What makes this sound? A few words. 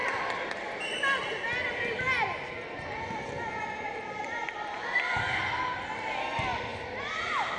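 ball bounce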